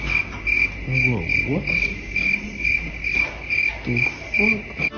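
A high, even chirp repeating about twice a second, with faint voices underneath about a second in and again near the end.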